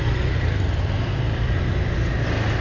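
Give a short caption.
Motor scooter engines running at walking pace close by, a steady low rumble, with faint voices of people in the crowd.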